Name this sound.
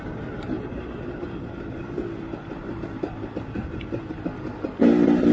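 dirt bike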